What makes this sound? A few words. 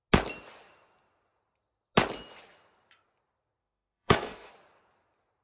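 pistol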